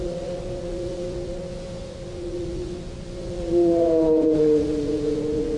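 Bass trombone played with a straight mute: two long held tones sound together, slide down together about four seconds in, then hold at the lower pitch.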